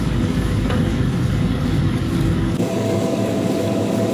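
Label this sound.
tap water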